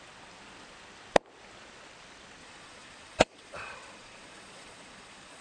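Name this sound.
hatchet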